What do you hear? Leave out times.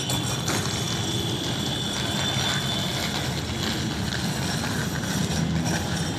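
A child's bicycle with training wheels rolling over floor tiles: a steady rolling rumble with ratchet-like mechanical clicking from the bike.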